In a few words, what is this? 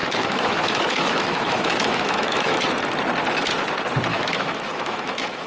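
factory machinery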